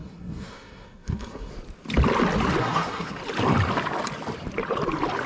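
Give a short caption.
Kayak paddle strokes splashing and swishing through the water, with water sloshing against the hull.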